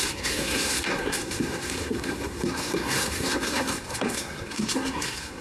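Flat metal spatula scraping and knocking against a large round metal knefeh tray while cutting and lifting the cheese knefeh: irregular short taps and scrapes, about one or two a second.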